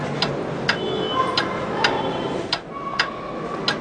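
A clock ticking steadily, about two ticks a second.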